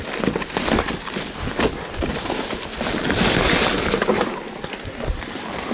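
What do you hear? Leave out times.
Mountain bike riding fast down a leaf-covered forest dirt trail: tyres rolling over dirt and leaves, with short knocks and rattles from the bike over bumps.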